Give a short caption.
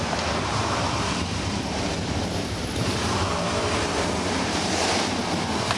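A column of motorcycles, mostly Harley-Davidson V-twins, running at low speed in a steady deep rumble.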